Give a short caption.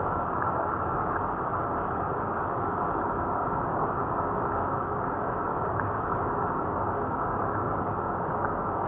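Steady car cabin noise from a moving car: engine and tyre rumble heard from inside, with a couple of faint ticks.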